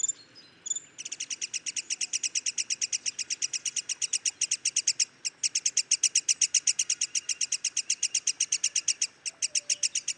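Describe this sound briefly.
Black-headed Sibia calling: a few single sharp chirps.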